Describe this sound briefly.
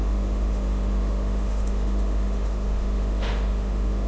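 Steady electrical hum with many overtones over a low background hiss.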